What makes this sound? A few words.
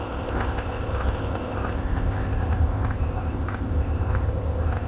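truck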